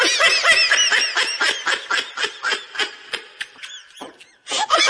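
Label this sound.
laughter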